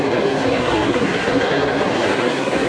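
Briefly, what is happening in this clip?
Freight train of open-top coal hopper cars rolling past, steel wheels on the rails, loud and steady.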